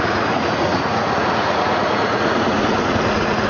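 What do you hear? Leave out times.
Scania R500's V8 diesel with an open straight-pipe exhaust, running low and steady as the truck rolls slowly past.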